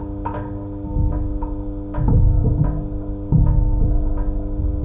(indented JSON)
{
  "title": "Utena, Lithuania, lamp pole vibrations",
  "date": "2021-11-05 17:30:00",
  "description": "Geophone on tall lamp pole.",
  "latitude": "55.52",
  "longitude": "25.61",
  "altitude": "111",
  "timezone": "Europe/Vilnius"
}